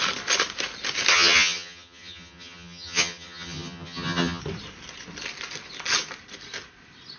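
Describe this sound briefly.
Sheets of painted paper and tissue paper rustling and crinkling in irregular bursts as they are handled and pressed down onto a glued board.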